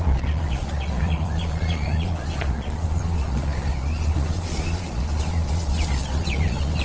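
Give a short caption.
Small birds chirping in short calls.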